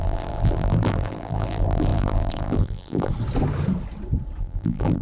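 Wind buffeting the microphone aboard a small open boat at sea, a rumble that rises and falls, with a faint steady hum in the first half and a few sharp knocks, the loudest about half a second in.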